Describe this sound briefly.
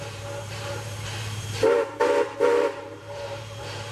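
Strasburg Rail Road No. 89, a 1910 Canadian Locomotive Company 2-6-0 Mogul steam locomotive, sounding its steam whistle in several blasts.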